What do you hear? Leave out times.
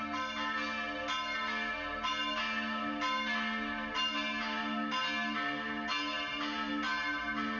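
Full peal of three swinging church bells tuned a', c'' and d''. Their strokes overlap in an irregular, continuous clangour while the low hum notes ring on steadily.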